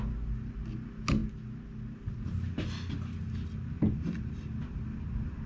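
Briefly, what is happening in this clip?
Mechanical pencil scratching marks on a plywood board while a thin wooden strip is held and shifted against it, giving a few light clicks and knocks, over a steady low hum.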